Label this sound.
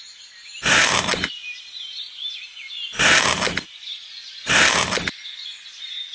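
food preparation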